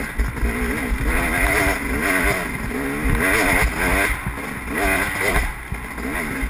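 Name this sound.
motorcycle engine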